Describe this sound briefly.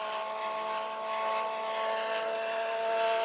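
Large electric scale model BO-105 helicopter (about 1.5 m rotor) in flight: a steady whine from its electric motor and rotors.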